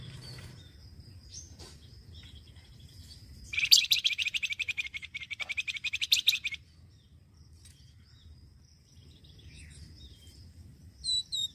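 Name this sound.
songbird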